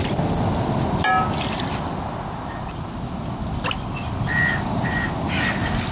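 Water poured from a clay cup onto beef pieces in an aluminium pot: a soft trickle and drip. One sharp clink rings out about a second in.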